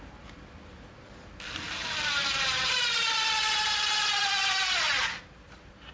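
DeWalt DCF787 cordless impact driver driving a screw into plywood. It starts running about one and a half seconds in and gets much louder about a second later as the hammer mechanism starts impacting, a loud buzzing rattle. The pitch drops as the screw seats, then it stops suddenly.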